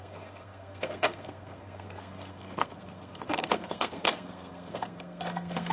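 3D-printed plastic mold parts clicking and knocking together and against a metal baking tray as they are fitted, busiest about three and a half to four and a half seconds in, over a steady low hum.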